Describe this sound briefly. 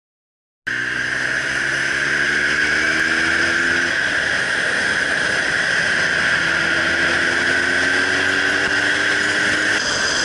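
Motorcycle riding heard from an onboard camera.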